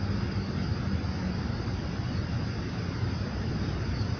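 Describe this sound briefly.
Insects chirring steadily in a high, finely pulsing tone over a low, steady hum.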